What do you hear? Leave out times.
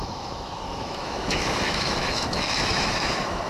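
Wind rushing over the microphone together with longboard wheels rolling on asphalt at downhill speed, a steady rumbling rush.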